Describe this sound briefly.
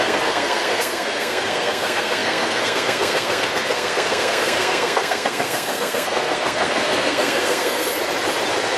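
Freight train of coal hopper cars rolling past: a steady, loud noise of steel wheels running on the rails.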